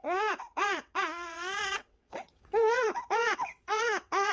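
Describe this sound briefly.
Newborn baby crying from hunger.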